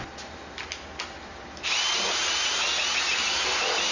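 Cordless drill spinning out the valve-cover bolts on a BMW M52 engine. It starts suddenly about two seconds in and runs steadily. Before it there are a couple of faint clicks.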